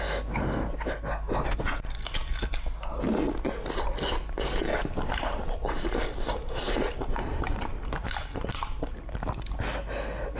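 Close-miked mouth sounds of a person eating spicy noodle soup: chewing and slurping from a bowl of broth, with irregular wet smacks and clicks.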